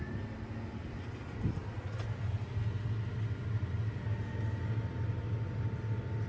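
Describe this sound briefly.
Tractor engine running steadily, heard from inside the cab, driving the auger of an auger wagon as it empties out.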